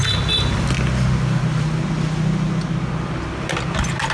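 Hot-air rework station blowing with a steady whirring hum, with a few sharp clicks near the end.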